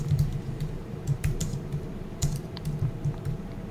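Typing on a computer keyboard: irregular, quick key clicks.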